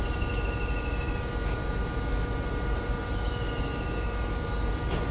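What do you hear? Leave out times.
Steady low rumble with a constant hum, under the faint clicking crunch of young rabbits chewing leafy greens.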